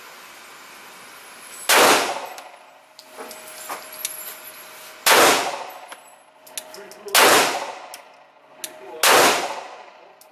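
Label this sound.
pistol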